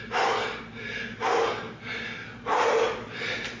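A man breathing hard with exertion through a set of dumbbell clean and presses: four forceful breaths, a little over a second apart.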